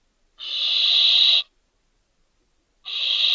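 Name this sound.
barn owl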